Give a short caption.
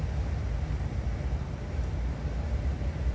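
Steady low rumble with a faint hiss and no distinct events.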